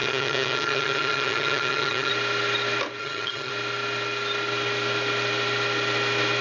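Small bench lathe running steadily with a wooden model wheel spinning in it: an even motor hum with a steady whine, dipping briefly about two and a half seconds in.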